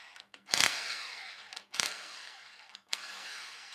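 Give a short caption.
Corded electric impact wrench loosening the cylinder head bolts of a Carrier 06E refrigeration compressor. About nine short bursts, each starting sharply and winding down with a falling whine.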